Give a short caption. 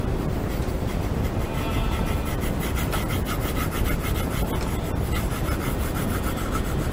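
Blue colored pencil scratching back and forth on drawing paper in many quick, even strokes, shading a broad area.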